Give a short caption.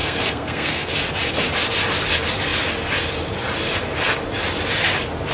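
Oiled cloth rubbing over a shovel's metal blade in quick, repeated wiping strokes, spreading vegetable oil on the freshly sharpened blade to keep off rust.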